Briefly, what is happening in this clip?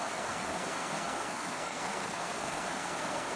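A stream of water running steadily, one even rush with no breaks or changes.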